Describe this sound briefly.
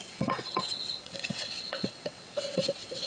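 Hatchet chopping and shaving a small wooden stick against a log block.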